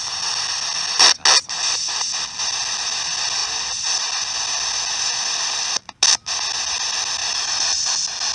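Ghost-hunting spirit box sweeping radio stations: a steady wash of radio static hiss, chopped by brief breaks about one and a half seconds in and again past halfway.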